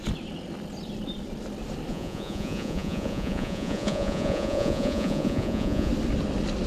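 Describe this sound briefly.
Mountain bike riding over gravel and dirt trail: tyres rolling and the bike rattling over the rough ground.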